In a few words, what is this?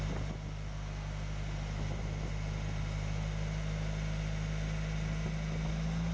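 boat engine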